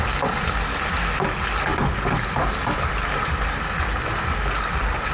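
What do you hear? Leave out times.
Swordfish chunks sizzling in oil in a non-stick frying pan, with metal tongs clicking against the pan many times as the pieces are turned.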